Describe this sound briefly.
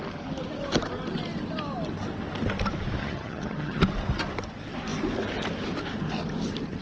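A 212cc single-cylinder engine running a motorized kayak under way, with water rushing past the hull.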